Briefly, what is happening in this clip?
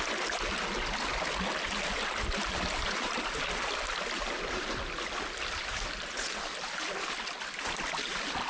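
Small meadow stream running over a shallow bed, a steady rushing of water.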